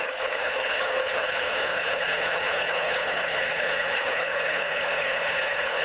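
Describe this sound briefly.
Small dirt-track race car's engine running hard, heard from the cockpit under loud wind and track noise.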